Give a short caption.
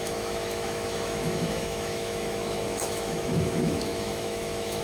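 A steady low hum with a few faint, brief handling sounds.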